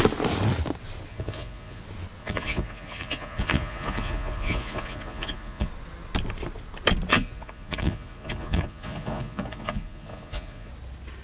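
Irregular rustling, clicks and knocks of people moving about and handling cushions and fittings in a fiberglass boat's cuddy cabin, with one sharp click just before seven seconds in.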